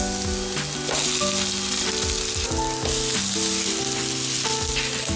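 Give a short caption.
Cabbage-and-egg pancake batter sizzling in hot oil on a nonstick griddle, with occasional light knocks and scrapes as a metal spoon spreads and presses the pancakes.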